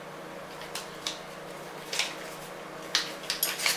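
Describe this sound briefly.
Plastic parts bags being handled.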